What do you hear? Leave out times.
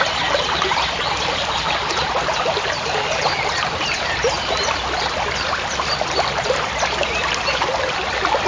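Steady babbling of a stream: water trickling and gurgling evenly throughout.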